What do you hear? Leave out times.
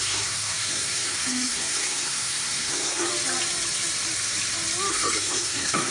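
Kitchen faucet running steadily into a sink while dishes are washed by hand with a sponge.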